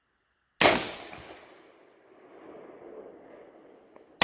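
Two rifle shots from a 5.56 AR-style rifle, about three and a half seconds apart, each trailing off in a long echo.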